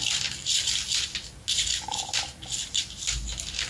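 Metal knitting needles clicking lightly against each other as stitches are worked, with a soft rustle of yarn: a run of small, irregular ticks.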